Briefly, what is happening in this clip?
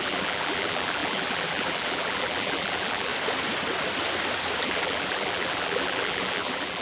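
Shallow creek water running steadily, a continuous even rush with no breaks.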